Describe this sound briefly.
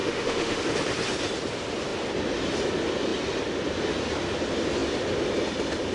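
HO scale model trains rolling past at close range: a continuous rumble of wheels on track with many fine clicks.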